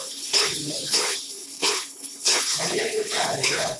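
Metal spatula scraping and clinking against a steel kadhai as a thick onion, tomato and pea masala is stirred. The strokes are sharp and come about every half-second for the first half, with another near the end.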